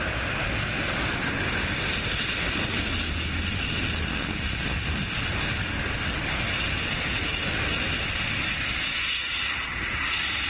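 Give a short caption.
Freefall wind rushing over the camera's microphone, loud and steady.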